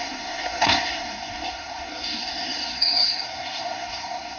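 One sharp knock about a second in, then a thin, high whistled call, like a bird's, lasting about a second between two and three seconds in, over a faint quiet background.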